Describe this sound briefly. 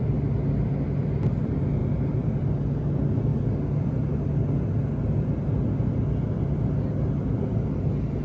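Turboprop engine and propeller of a small commuter plane, heard from inside the cabin in flight: a loud, steady drone with a strong low hum.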